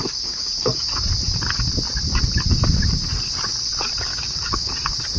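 Water buffalo herd and calves walking on a dirt path, with many short, scattered hoof steps and shuffles. A steady high insect buzz runs underneath, and a low rumble swells in the middle.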